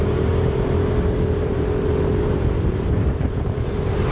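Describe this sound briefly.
Yamaha motor scooter running as it is ridden through city traffic.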